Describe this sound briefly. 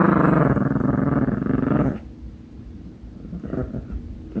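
Yorkshire terrier play-growling while tugging at a plush toy: two long growls.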